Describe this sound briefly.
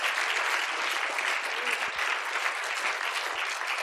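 A seated audience applauding steadily.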